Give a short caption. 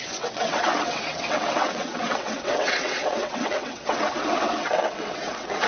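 Water jetting from a garden-hose spray nozzle and splattering onto a muddy ATV's bodywork and tyres, a loud steady hiss.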